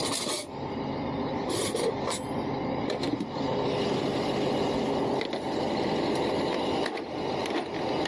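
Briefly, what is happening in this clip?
Truck engine idling steadily while it airs up the air tanks.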